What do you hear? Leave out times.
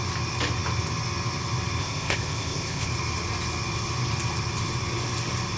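Steady mechanical drone of kitchen equipment running, with a few sharp clinks of a metal spatula against a frying pan as food is turned.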